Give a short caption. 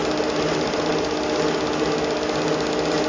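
Home-movie film projector running: a steady, rapid mechanical clatter from the film advance over a constant motor hum.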